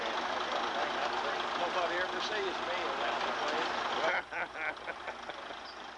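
People talking over a loud, steady din of heavy machinery running. The din drops off abruptly about four seconds in, leaving a few sharp clicks and quieter voices.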